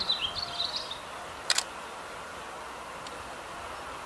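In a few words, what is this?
camera shutter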